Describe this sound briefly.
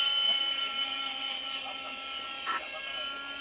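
OS 61 two-stroke glow engine of a Kyosho Caliber 60 RC helicopter running in flight, a steady high-pitched whine.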